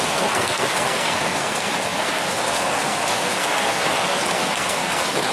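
Rain falling on a parked car, heard from inside the cabin as a steady, even patter on the glass and body.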